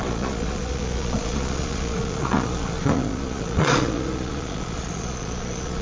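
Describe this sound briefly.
Hitachi hydraulic crawler excavator's diesel engine running steadily under load as it digs soil.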